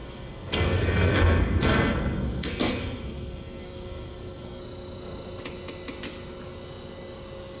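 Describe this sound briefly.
Freight elevator car at a landing.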